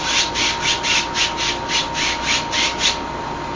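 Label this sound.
paintbrush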